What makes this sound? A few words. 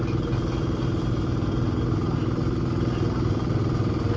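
engine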